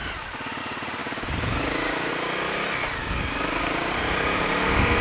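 Honda CRF250L's single-cylinder engine pulling at low revs through a turn, then accelerating from about one and a half seconds in, its note rising steadily over a hiss of wind.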